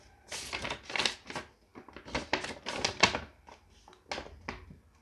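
Folded paper leaflet being unfolded and handled: a run of irregular, crisp rustles and crackles of paper.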